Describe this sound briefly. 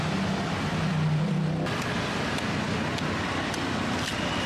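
Steady street traffic noise from passing motor vehicles.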